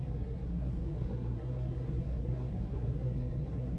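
Car engine idling steadily: a low, even hum with a fast flutter.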